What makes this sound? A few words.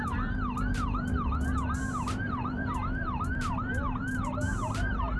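ambulance siren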